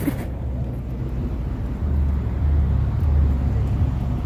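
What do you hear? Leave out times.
Parking-lot ambience.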